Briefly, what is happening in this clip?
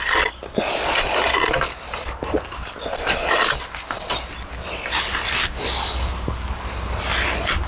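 Hand cultivator fork scraping and scratching through moist compost and dry dead leaves, in irregular strokes with rustling.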